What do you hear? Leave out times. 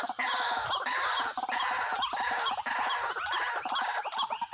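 White-breasted waterhen calls: a long run of rapidly repeated harsh notes, going on almost without a break, with a few short lulls.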